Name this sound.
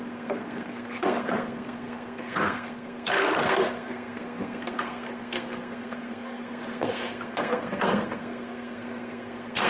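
air tool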